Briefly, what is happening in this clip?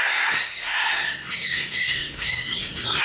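Parrots squawking: harsh, loud calls repeated one after another, with short pauses between them.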